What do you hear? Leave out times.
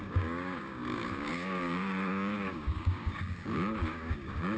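Motocross bike engine heard from on board, revving up and falling back again and again as it accelerates, shifts and shuts off around the track, with frequent low thumps.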